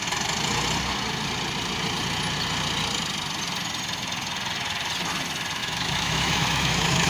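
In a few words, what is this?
tractor engine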